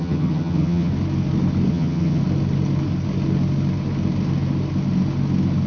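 Miele Novotronic W715 front-loading washing machine running during a rinse: a steady low motor hum.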